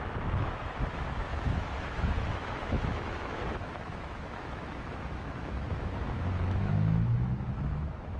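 Heavy rain pouring, a steady loud hiss, with wind buffeting the microphone in low rumbles. About six and a half seconds in, a low engine hum joins it.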